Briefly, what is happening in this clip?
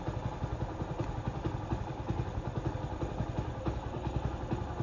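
A small engine idling.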